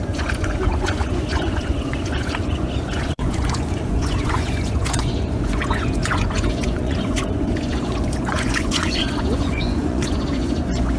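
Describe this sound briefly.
Shallow muddy floodwater trickling and splashing lightly in short, scattered bursts as hands grope through the mud and weeds, over a steady outdoor hiss.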